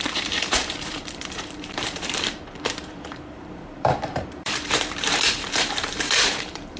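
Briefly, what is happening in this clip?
Clear cellophane gift wrap around an Easter egg crinkling as it is handled and pulled open by hand, in long stretches of rustle.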